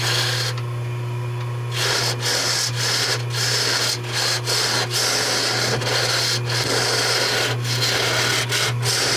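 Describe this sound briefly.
Jet wood lathe motor running with a steady hum while a carbide chisel scrapes and cuts the spinning wood blank, the scraping noise starting and stopping abruptly many times.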